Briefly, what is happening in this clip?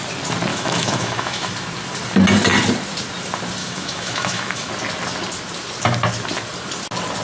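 Tteokguk broth bubbling in a stainless steel pot, with a wooden spoon stirring the rice cakes and vegetables and knocking against the pot.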